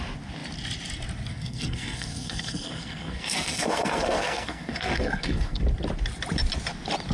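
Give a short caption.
Wind and water noise on a bass boat with a low steady hum.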